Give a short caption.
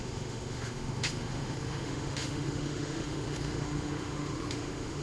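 A steady low engine hum that swells slightly.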